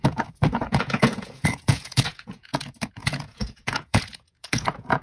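Small objects such as rolls of tape, a marker and packets being dropped one after another onto a tabletop: a quick, irregular run of knocks and clacks that stops shortly before the end.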